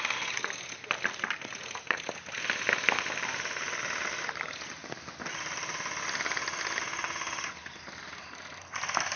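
Electric gel blasters firing on full auto in several long bursts that start and stop, each a very fast, even mechanical chatter.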